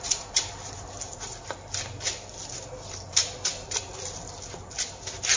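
A deck of tarot cards being shuffled by hand: a run of soft, irregular card flicks and slides, a little busier near the end.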